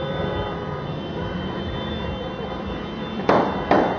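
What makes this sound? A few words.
firecracker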